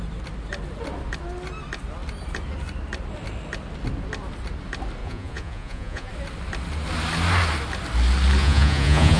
Moravska, Vinohrady, Prag - signals of pedestrian lights, passers-by. [I used Olympus LS-11 with binaural microphones Soundman OKM II AVPOP A3]
Prague-Prague, Czech Republic